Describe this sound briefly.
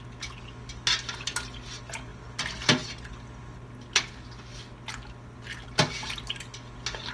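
Long metal spoon stirring cheese curds in warm whey in a stainless steel stockpot: liquid sloshing, with irregular clinks and taps of the spoon against the pot's side and bottom, under a steady low hum. The curds are being warmed toward 115 degrees and pressed against the pot's side so they knit together for mozzarella.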